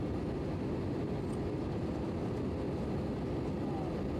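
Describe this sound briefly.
Steady low rushing noise of an Airbus A320's jet engines and airflow, heard inside the passenger cabin in flight.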